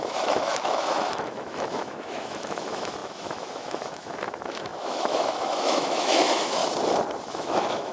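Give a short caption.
Snowboard edges carving and scraping through fresh snow.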